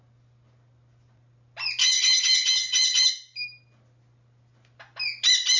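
Small parrot squawking: a rapid string of about eight harsh, shrill calls starting about two seconds in, then a shorter burst of three or four near the end.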